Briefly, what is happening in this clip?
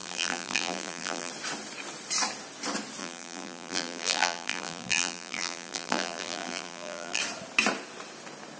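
Metal spatula stirring and scraping in a non-stick wok, many sharp irregular clicks against the pan, over a hissing sizzle that dies down after water has gone into the hot pan.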